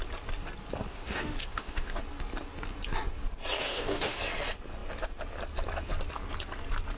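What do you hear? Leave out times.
Close-miked wet chewing and lip smacking of braised pork intestines, a steady stream of soft sticky clicks.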